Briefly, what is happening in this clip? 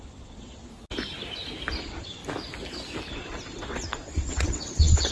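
Wild birds singing in a pine forest.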